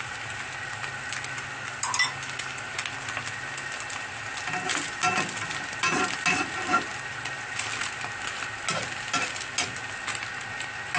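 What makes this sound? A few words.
frying egg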